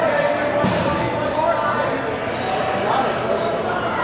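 Dodgeballs bouncing and smacking on a hardwood gym floor, a few sharp impacts, with players' voices calling out throughout.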